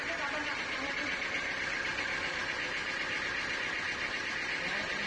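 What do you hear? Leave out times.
Large teak logs being shifted by hand on a sawmill log deck.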